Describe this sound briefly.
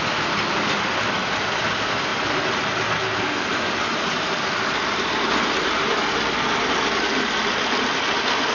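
Lima model diesel locomotive running on its track: a steady whirring from the electric motor and wheels.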